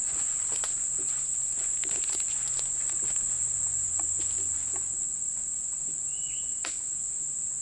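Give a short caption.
Steady high-pitched chorus of late-summer insects, with footsteps and rustling as someone walks through brushy bottomland cover.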